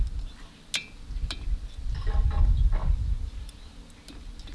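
Light clicks and metal taps from pliers and engine parts handled at a Kohler MV18S twin-cylinder engine, scattered with a small cluster in the middle. Under them runs a low rumble that comes and goes.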